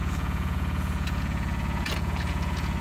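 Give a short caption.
Yanmar YB1200 mini excavator's small diesel engine idling steadily.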